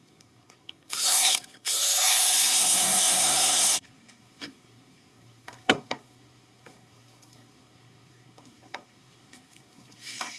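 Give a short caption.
Hitachi cordless drill boring through a copper bar.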